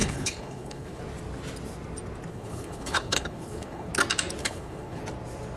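Hands hooking a suspension seat's bellows onto its frame and plastic trim: scattered light clicks and rattles, with a small cluster about three seconds in and another about four seconds in.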